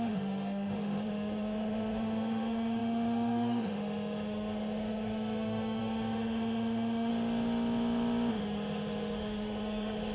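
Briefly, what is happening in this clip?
Formula Renault 2.0 single-seater's four-cylinder engine at racing speed, its note climbing under acceleration and stepping at each gear change.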